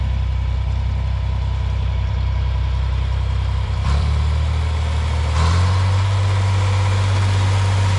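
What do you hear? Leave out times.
John Deere 4020 tractor's six-cylinder engine running steadily under load while pulling a six-row corn planter.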